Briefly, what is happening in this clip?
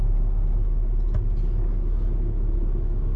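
Peterbilt 389 semi truck's diesel engine running at low revs, heard from inside the cab as the truck creeps slowly over gravel: a steady low rumble with a few faint clicks.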